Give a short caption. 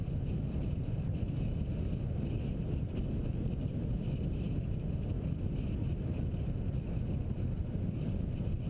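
Wind buffeting the microphone of a camera moving fast downhill, a steady low rumble.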